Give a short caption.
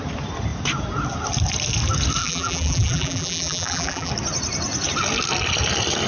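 Water poured from above, trickling and splashing onto the soil of a plant pot.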